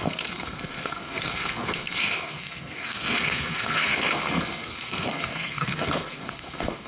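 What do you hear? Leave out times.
Footsteps crunching through dry leaf litter and twigs, with branches and brush rustling and scraping past. The sound is uneven and crackling.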